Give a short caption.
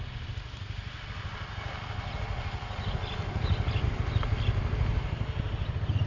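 Motor scooter engine idling close by with a steady fast throb, voices talking over it.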